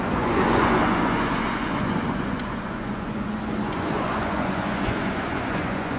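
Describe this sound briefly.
Motorcycle engine and street traffic noise, swelling and fading several times.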